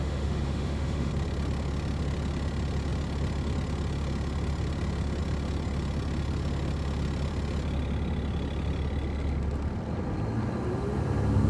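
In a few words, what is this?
bus engine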